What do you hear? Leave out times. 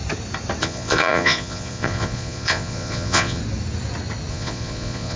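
Scattered clicks and knocks of hands working loose the sheet-metal main CPU box of an Aichi manlifter truck.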